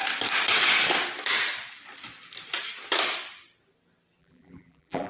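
Clear plastic blister packaging crinkling and crackling as a pocket multitool is worked out of it, stopping a little past halfway, with a short rustle again near the end.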